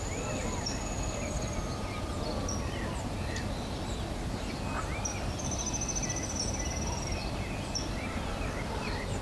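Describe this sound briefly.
Outdoor bird chorus: many small birds chirping and whistling at scattered moments.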